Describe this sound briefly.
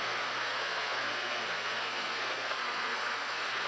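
Electric chain-lift motors and chains of a K'nex roller coaster running steadily: an even mechanical whir over a low hum.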